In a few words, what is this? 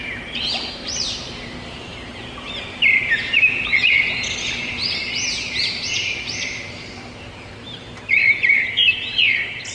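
bird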